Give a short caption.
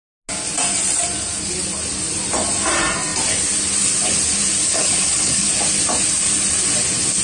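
Chopped onions and green chillies frying in an aluminium kadai over a gas flame.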